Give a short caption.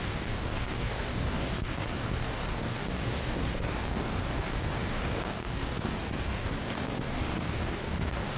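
Steady hiss with scattered clicks and pops, a dozen or so spread irregularly through it: the surface noise of an old film print's blank soundtrack.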